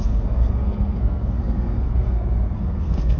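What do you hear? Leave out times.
Road noise inside a moving car's cabin: a steady low rumble from the tyres and engine while driving, with a few light clicks.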